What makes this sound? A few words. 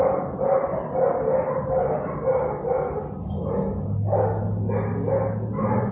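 dog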